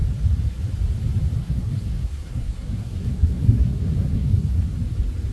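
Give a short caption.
Wind buffeting the microphone in gusts, a low rumble that swells and dips throughout.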